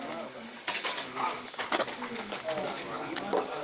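Students' voices chattering over one another as a class moves to group tables, with a few sharp knocks and bumps.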